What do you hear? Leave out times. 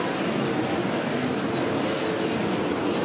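A field of World of Outlaws sprint cars, 410-cubic-inch methanol-burning V8s, running laps on a dirt oval, their engines blending into one loud, steady drone.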